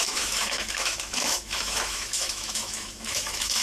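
Plastic packaging crinkling and rustling as a bottle of cleaning spray is unwrapped by hand, with one louder rustle about one and a half seconds in.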